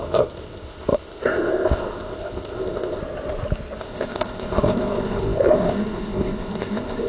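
Sea water heard through an underwater action camera: muffled water movement with scattered clicks and pops, one louder pop about five and a half seconds in, and a faint steady hum coming in about halfway.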